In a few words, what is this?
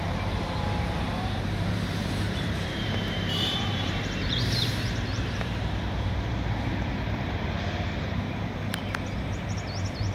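engine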